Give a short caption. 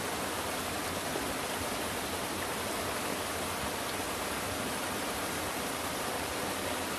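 Small waterfall splashing steadily into a shallow pool, an even rushing of falling water.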